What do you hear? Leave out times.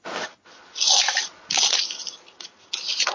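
Crackling and clicking on a video call's microphone line while an audio device is being adjusted.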